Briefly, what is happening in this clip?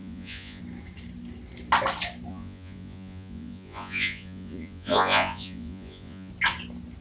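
Muscovy ducklings paddling and splashing in shallow water in a tub.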